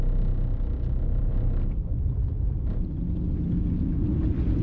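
Charter fishing boat's engine running at sea, a steady low drone; its tone thickens slightly about three seconds in.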